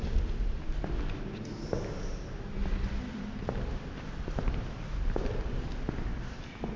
Walking through Barrage Vauban, a covered bridge. Some people passing by. Recorded with an Olympus LS 12 Recorder using the built-in microphones. Recorder hand held, facing slightly downwards.